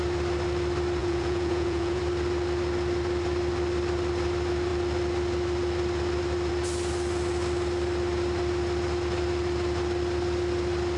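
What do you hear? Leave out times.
GE P32AC-DM diesel locomotive idling at close range: a loud, steady hum with a low drone.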